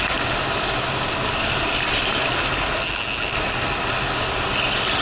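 Small waves lapping against a kayak's hull, with light wind, steady and low. A brief faint high whine a little past halfway.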